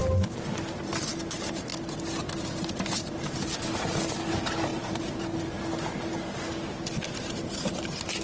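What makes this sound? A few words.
rummaging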